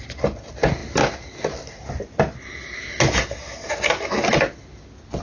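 Hands positioning a piece of fabric under the presser foot of a sewing machine: scattered light clicks, taps and rustles at an irregular pace, with the machine not running.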